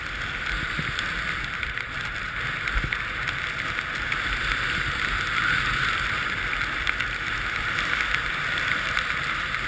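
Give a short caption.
Snowboard sliding and carving over groomed snow, a steady scraping hiss, with wind rumbling on the microphone.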